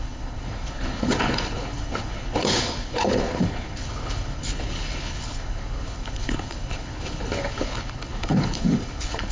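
Scattered clicks and knocks of hands working on a car's damaged front end, handling plastic parts and wiring, the sharpest knock about two and a half seconds in and a few more near the end, over a steady low hum.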